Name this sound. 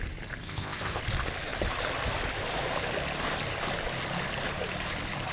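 motorcycle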